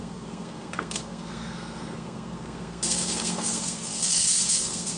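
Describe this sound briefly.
Frozen vegetables rattling out of a plastic bag onto aluminium foil.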